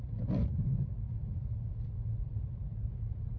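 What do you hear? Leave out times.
A steady low rumble of a car heard from inside the cabin.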